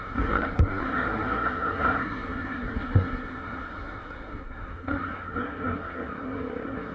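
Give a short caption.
Motocross bike engine heard from on board, revving up and down again and again as the rider accelerates, shifts and backs off through the corners. A few sharp knocks come through along the way.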